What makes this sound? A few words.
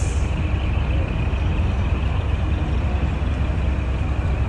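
diesel engine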